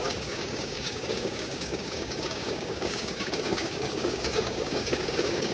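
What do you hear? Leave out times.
A child's electric ride-on toy tractor runs steadily, towing a chain of plastic trailers over a dirt track.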